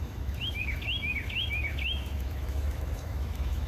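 A songbird singing a short two-note phrase, a higher whistled note dropping to a lower slurred one, four times in quick succession in the first half, over a steady low outdoor rumble.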